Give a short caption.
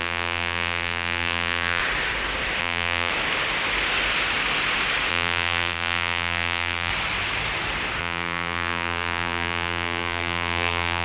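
Floodwater rushing steadily over a street, with cars driving through it and their tyres splashing.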